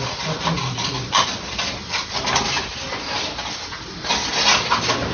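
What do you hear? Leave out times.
Sheet of printer paper being handled and rustled on a desk.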